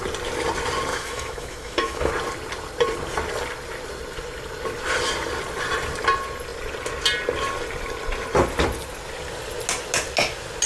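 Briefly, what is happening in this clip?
Mutton pieces frying in spiced oil in a metal pot while a spatula stirs and scrapes them, the bhuna stage of browning the meat with its masala.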